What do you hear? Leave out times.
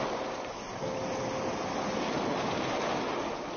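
Small sea waves breaking and washing up a sandy beach.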